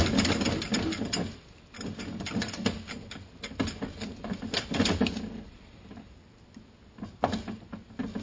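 Toyota A340 automatic transmission clutch drum being twisted back and forth by hand so its splines work down into the direct clutch discs: quick runs of metal rattling and clicking in two spurts, then a few single clicks near the end.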